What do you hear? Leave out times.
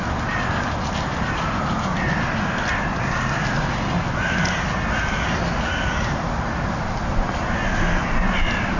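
Crows cawing repeatedly, over a steady low background rumble.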